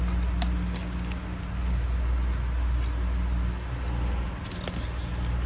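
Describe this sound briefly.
A steady low hum.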